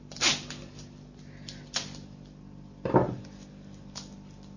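A small wrapped sweet packet being cut and picked open with a knife: several sharp crackles and clicks about a second apart, with a fuller crackle about three seconds in.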